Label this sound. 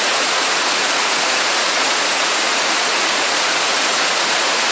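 running water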